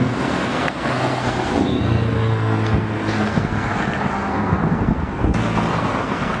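Car engines running and tyre noise as cars drive past on a city road in steady traffic.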